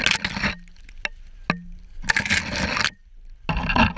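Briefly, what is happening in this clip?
Dry weed stalks and snow rustling and scraping against the camera as it pushes through snowy brush with the dog, in irregular bursts with quieter gaps between.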